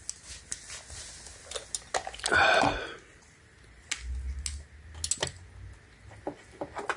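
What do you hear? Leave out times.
Small clicks and rustles of hands working the e-bike's wiring, plastic plug connectors and a multimeter with its test leads.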